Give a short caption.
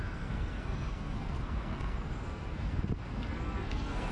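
Steady city traffic noise: cars and taxis driving past on a cobbled road, with a low rumble throughout.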